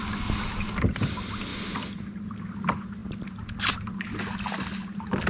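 Minn Kota Endura C2 45 lb electric trolling motor running steadily with a low hum, pushing a kayak along, with a light wash of water. A few short sharp ticks sound over it.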